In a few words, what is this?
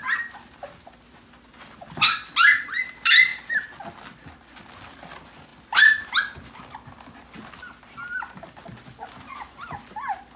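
puppy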